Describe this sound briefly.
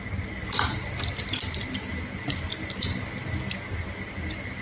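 Boiled green mussel shells clicking and cracking as they are pried open and handled by hand: a few sharp clicks.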